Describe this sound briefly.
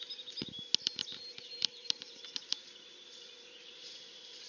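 Songbirds singing in a field at dusk, with repeated trills and chirps, broken by a few sharp knocks.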